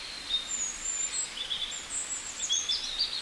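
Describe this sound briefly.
Small birds chirping: many short, high, quick calls overlapping each other, over a faint steady hiss.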